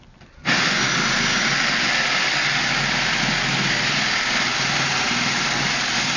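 Electric drill spinning a diamond core bit through a granite countertop, cutting wet, a steady grinding whine that starts suddenly under half a second in. This is the last of the cut, just before the bit breaks through and frees the granite plug.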